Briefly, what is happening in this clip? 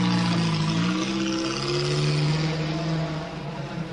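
Heavy truck engine revving as it pulls away over dusty ground, with a rush of tyres and grit.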